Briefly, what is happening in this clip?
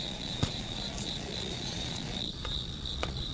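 Crickets chirping in a steady high trill with an even pulse, and a few faint clicks over it.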